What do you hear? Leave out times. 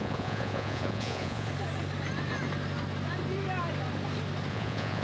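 Miniature C.P. Huntington-style park train running steadily, heard from an open passenger car: a constant low engine hum with the rumble of the ride.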